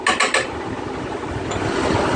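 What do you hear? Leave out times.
Quick runs of sharp metallic clicks as the armature of a Honda Shine motorcycle starter motor is worked out of its housing: four clicks in fast succession.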